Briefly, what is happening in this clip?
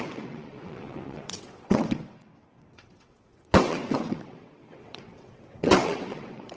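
Aerial fireworks going off.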